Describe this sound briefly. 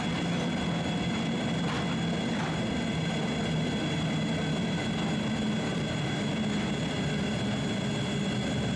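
Freight train of tank wagons rolling past at speed, a steady loud rumble and rattle of wheels on rails.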